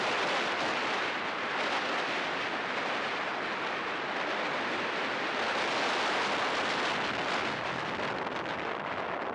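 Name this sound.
wind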